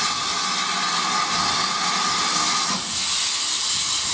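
Steady hiss of steam escaping from a standing steam locomotive. A lower strand of the hiss cuts off about three seconds in, and the higher hiss carries on.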